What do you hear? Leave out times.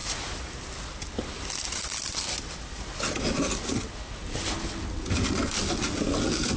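A stack of paper sanding discs being handled and set into 3D-printed plastic storage cubes.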